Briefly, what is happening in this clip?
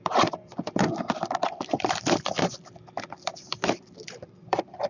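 Cardboard trading-card box being handled and opened: a quick, irregular run of clicks, taps and packaging rustles.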